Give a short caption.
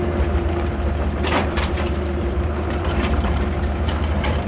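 Caterpillar excavator's diesel engine running steadily, heard from inside the cab.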